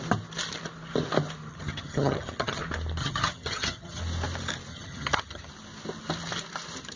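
Plastic packaging crinkling and rustling as bagged cosmetic products are handled, with scattered irregular clicks and crackles.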